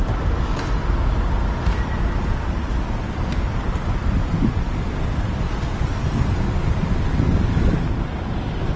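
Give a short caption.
Steady rumble of city traffic.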